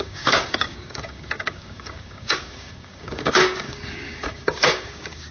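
Sharp plastic clicks and knocks, four loud ones a second or more apart with a few lighter ticks between, as the plastic skid plate is fitted back onto the underside of a Hoover WindTunnel upright vacuum.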